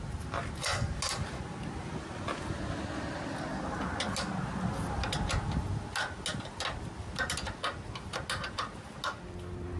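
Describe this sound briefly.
Cordless DeWalt impact wrench with a 14 mm socket hammering out the bolts of a trailer tongue jack in several short bursts, amid clicks and knocks of metal on metal.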